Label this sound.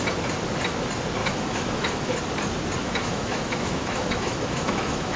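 wall clock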